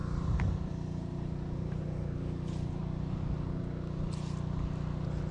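A steady low motor drone that runs on evenly, with a brief louder bump under half a second in.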